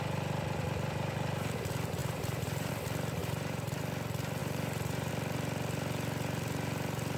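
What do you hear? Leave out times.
Briggs & Stratton 190cc single-cylinder engine on a pressure washer running steadily at lowered RPM with some choke on, a little shaky. The owner blames the rough running on a defective HIPA aftermarket carburetor.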